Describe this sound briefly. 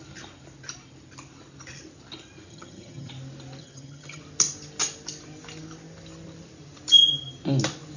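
Metal fork clinking and scraping on a plate, with chewing sounds between.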